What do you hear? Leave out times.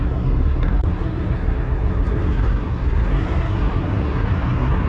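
Street traffic and road rumble picked up by a bicycle-mounted action camera, with wind on the microphone.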